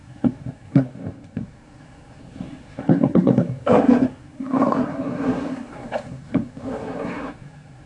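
Hands handling a rigid cardboard Louis Vuitton box. There are a few light taps, then a quick run of knocks about two and a half seconds in, then stretches of scraping and rubbing of fingers and cardboard as the box is slid and lifted.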